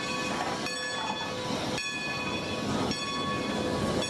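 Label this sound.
locomotive bell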